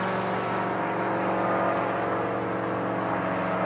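Engine and propeller of a powered paraglider (paramotor) droning steadily, an even, unchanging hum made of many steady tones.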